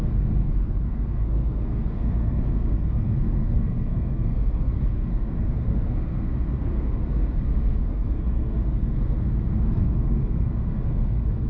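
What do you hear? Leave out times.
A car driving steadily on the road: an even, low rumble of engine and tyres that stays level throughout.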